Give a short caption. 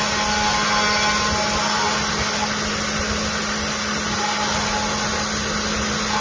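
CNC router spindle with a small end mill cutting wood while carving a 3D relief: a steady motor hum under a loud, even cutting hiss, with faint higher tones that come and go as the bit moves through the cut.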